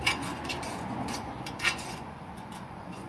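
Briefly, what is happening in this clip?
Irregular clatter and knocks of loose bamboo poles and scrap wood shifting and striking each other as two dogs step and nose through them.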